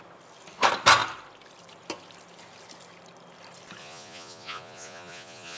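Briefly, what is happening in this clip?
Kitchen food preparation: scattered knocks and clinks of utensils and dishes, with short spells of liquid pouring and splashing.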